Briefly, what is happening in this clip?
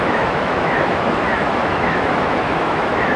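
Steady rushing background noise of a forest at night.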